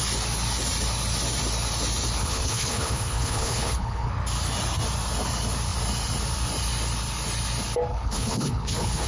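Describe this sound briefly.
Paint being sprayed: a steady hiss of spray.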